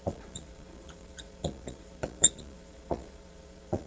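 Marker squeaking on a whiteboard in short, uneven strokes as letters are written, with one sharper tick about halfway through.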